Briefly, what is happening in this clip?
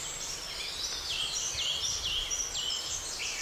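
Many songbirds singing at once, a dense overlapping chorus of quick chirps and trills, over a faint low rumble.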